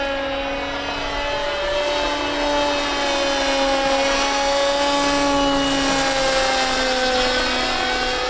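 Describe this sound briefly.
Electric RC plane (X-UAV Talon with a Sunnysky 3525 880kv brushless motor and 12x6 propeller) flying past overhead: a steady propeller drone with overtones.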